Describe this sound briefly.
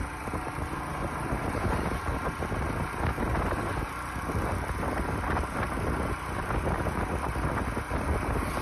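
Motorcycle engine running steadily while riding along, with wind rushing over the microphone.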